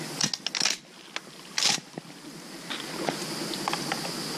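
Handling noise: a quick cluster of sharp clicks and knocks about half a second in, a louder short rustle near two seconds in, then a few faint ticks.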